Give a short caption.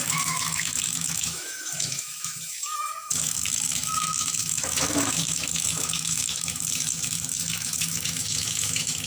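Kitchen tap running into a stainless steel sink, water splashing off a small dish held under the stream.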